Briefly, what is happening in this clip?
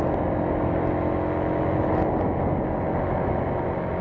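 United US 125 motorcycle's single-cylinder four-stroke engine accelerating through the gears.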